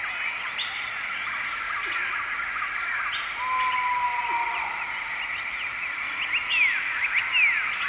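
Nature ambience of many birds chirping and whistling in quick short notes over a steady high hum. About three and a half seconds in, one whistled note is held for about a second. The chirping grows busier and louder near the end.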